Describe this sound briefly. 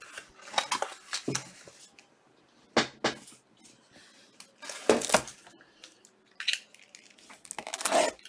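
Stiff clear plastic crinkling and rustling as trading cards are handled and put into plastic sleeves and a rigid top loader. Short scattered rustles come first.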